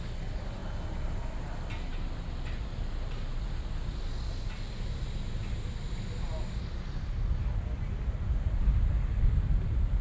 Fenglin Road, Shimen Dist., New Taipei City - Small fishing village
New Taipei City, Taiwan, 25 June 2012